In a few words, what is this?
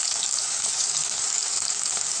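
frying onions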